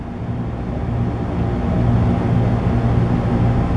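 Steady low background hum with a constant pitch, growing slightly louder over the first second or so and then holding even.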